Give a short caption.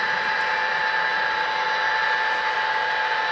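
Model train running along its track: a steady whine from the locomotive with the continuous rolling of the cars' wheels on the rails.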